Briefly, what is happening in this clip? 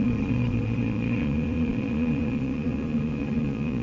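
Steady low droning hum with several constant held tones over a rumble, like machinery running, unchanged throughout.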